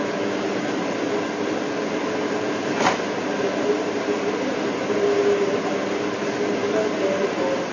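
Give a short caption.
A steady mechanical hum runs throughout, with a few short sharp knocks.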